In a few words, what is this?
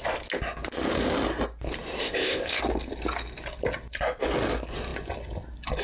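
slurping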